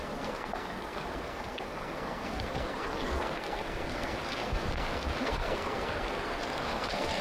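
Clear river current running and gurgling close to the microphone, a steady rushing wash with a few small splashes and knocks scattered through it.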